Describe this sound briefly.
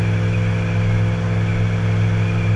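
Tow vehicle driving at a steady speed: a continuous engine and road drone with a strong low hum and a thin high whine above it.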